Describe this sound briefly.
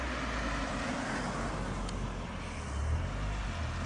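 Cars passing close by.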